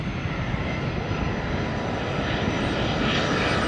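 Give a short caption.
Airbus A330 jet airliner passing low overhead on final approach to land.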